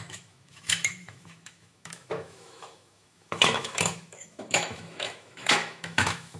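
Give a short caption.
Thin sheet-metal cover of a satellite receiver and its opened case being handled.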